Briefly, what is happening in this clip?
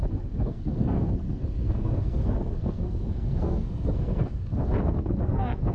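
Strong wind buffeting the camera microphone: a loud, steady low rumble that rises and falls slightly.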